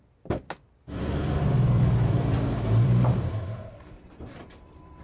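Two short clicks, then a motor vehicle's engine noise that comes in suddenly about half a second in, stays loud for about three seconds and fades away.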